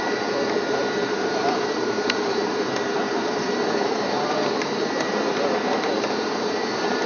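Steady mechanical whirring with a few faint high tones and an occasional small click, the noise of the open cable lift running in the volcano's shaft.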